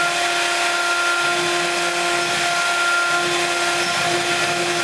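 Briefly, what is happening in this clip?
SM-2130 CNC router's high-speed spindle running with a steady high whine.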